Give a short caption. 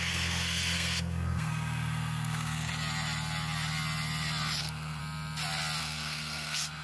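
Cordless Dremel pet nail grinder with a sanding drum running steadily, its small motor humming, while it sands a dog's nails.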